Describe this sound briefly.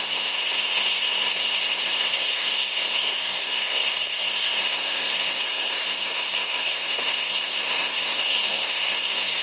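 Turbomeca Arrius 2F turboshaft engine of an Airbus EC120B Colibri helicopter running on the ground with the rotor turning slowly: a steady high-pitched turbine whine over a loud hiss.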